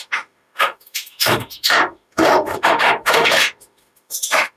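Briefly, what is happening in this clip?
Angle grinder with a cutting disc slicing into a steel oil drum.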